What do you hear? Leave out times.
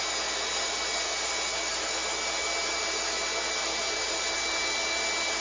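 Countertop blender motor running at a steady pitch while it grinds sesame seeds and oil into tahini paste.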